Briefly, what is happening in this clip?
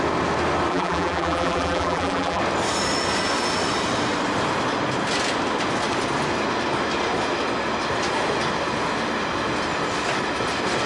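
A long freight train of loaded engineering ballast wagons rolling past at speed.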